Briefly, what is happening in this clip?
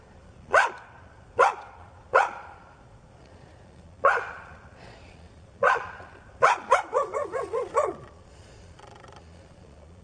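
A dog barking aggressively.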